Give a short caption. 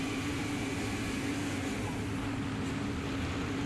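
Detroit Diesel Series 60 12.7-litre inline-six diesel and its variable-vane turbocharger running with the truck under way, heard close up in the engine bay: a loud, steady drone with faint thin tones drifting slowly in pitch.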